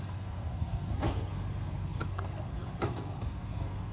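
Pickup-chassis pup garbage truck's engine idling steadily, with two sharp knocks, about a second in and again near three seconds, from trash being handled in its dump body.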